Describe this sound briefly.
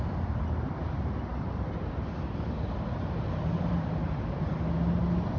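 Diesel semi-trucks with trailers running and pulling past close by.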